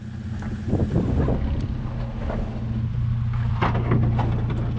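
Ford Focus hatchback's engine running under load at steady revs as it climbs a rutted dirt slope, with scattered knocks and crunches from the wheels over dirt and stones, most clearly about a second in and again about four seconds in.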